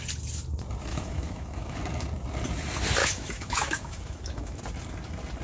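Water and slush splashing and dripping in an ice-fishing hole as a yellow perch is handled over it and let back into the water. The sound cuts off abruptly near the end.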